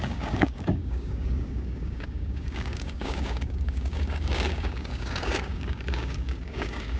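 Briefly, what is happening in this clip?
Shopping bags being loaded into a car's cargo area: rustling bags and knocks as they are set down on the carpeted floor.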